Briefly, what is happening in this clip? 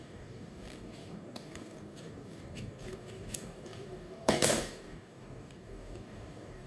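A homemade paper blind bag being handled and shaken: scattered light paper clicks and crinkles.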